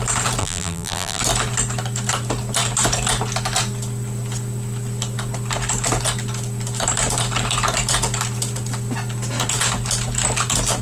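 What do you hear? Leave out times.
Typing on a computer keyboard in quick runs of keystrokes with short pauses between them, over a steady low electrical hum.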